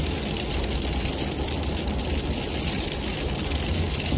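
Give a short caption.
Plow truck driving, heard from inside the cab: a steady low engine and road rumble.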